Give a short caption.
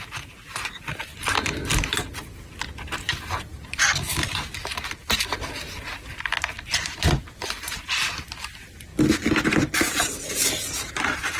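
Plastic budget envelopes and paper sheets rustling and crinkling as they are worked onto a metal ring binder, with scattered small clicks against the rings.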